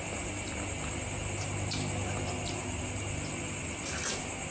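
Close-up eating sounds of fried tilapia being bitten and chewed by hand: a few short, sharp wet clicks and smacks, the loudest a little after four seconds in, over a faint steady background hum.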